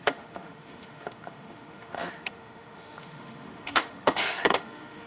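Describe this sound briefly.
Scattered small metallic clicks and knocks of a 5/32 hex wrench working the expansion valve's hold-down bolt.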